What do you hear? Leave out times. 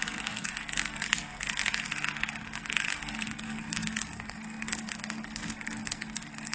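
Brother PocketJet PJ-622 direct thermal printer printing a sheet: its feed motor runs with a steady hum while the paper rustles through the rollers past the print head.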